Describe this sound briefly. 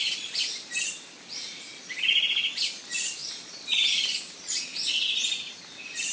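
Izu thrush (Turdus celaenops) singing.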